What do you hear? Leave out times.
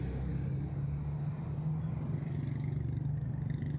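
Car driving along a road: a continuous engine and road rumble.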